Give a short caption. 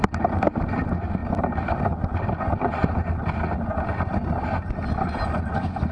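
Steady wind and riding noise on a cyclist's camera microphone during a cyclocross race.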